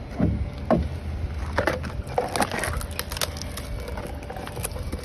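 Plastic spreader scraping and tapping as white filler paste is spread over a wooden dinghy transom and scooped from a cut-open plastic jug: irregular short knocks and scrapes.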